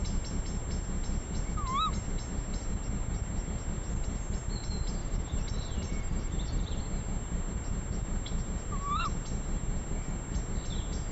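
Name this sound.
owl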